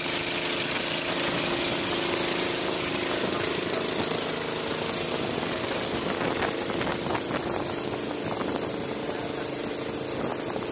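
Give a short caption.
An engine running at a steady pitch, a constant hum under a noisy rush.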